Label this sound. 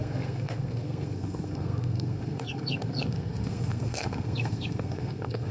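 chicken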